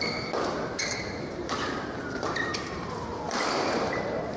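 Badminton rackets striking a shuttlecock in a warm-up rally, about five hits with a short ringing ping from the strings after each; the hit about three and a half seconds in is the loudest and echoes in the hall.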